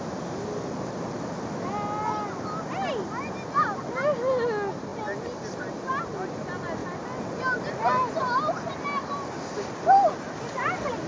Scheveningen, beach, Lentezon
recorded at the beach on 21th of March 2010